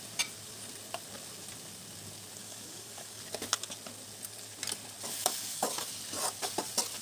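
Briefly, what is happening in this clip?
Thick pork curry sizzling in a metal pot while a slotted metal spoon stirs it, scraping and clinking against the pot in repeated bursts.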